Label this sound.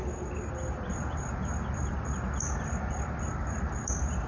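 northern cardinal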